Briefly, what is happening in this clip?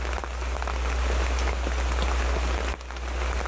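Rain pattering on the fabric of a hunting-style photo blind, a dense patter of many drops.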